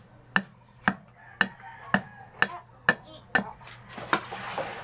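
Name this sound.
mallet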